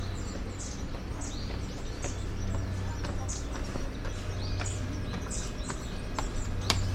Suzumushi-dera, Kyoto - stairs, meadow behind the fence
Kyoto, Kyoto Prefecture, Japan